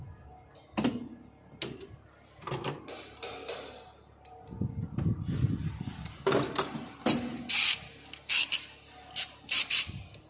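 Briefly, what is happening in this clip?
Ratchet cable cutter being worked on insulated copper wires: irregular sharp clicks and snaps from its ratchet and jaws, with duller handling knocks and rustling between them.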